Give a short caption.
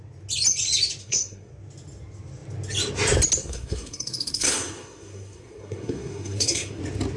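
Lovebirds calling in their breeding cages: short, sharp, high-pitched chirps that come in irregular bursts again and again, with a few dull bumps in between.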